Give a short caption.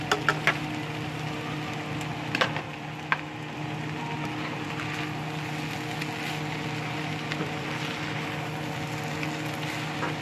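Yakisoba noodles and vegetables sizzling in a frying pan while metal tongs toss them.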